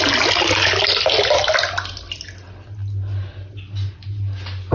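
Water running and splashing into a bathroom sink, stopping about two seconds in, over a steady low hum. Two sharp loud thumps come close together near the end.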